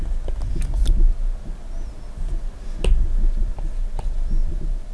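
Stylus tip tapping and scraping on a tablet's glass screen during handwriting: scattered light clicks, the sharpest about three seconds in, over a low steady hum.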